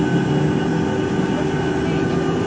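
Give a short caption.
Z 20500-series (Z2N) double-deck electric multiple unit standing with its on-board equipment running: a steady electrical hum with several held tones over a bed of noise.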